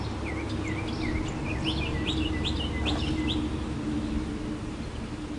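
A bird chirping outdoors: a run of short, quick chirps that come faster and closer together around the middle, then stop. A steady low hum runs underneath.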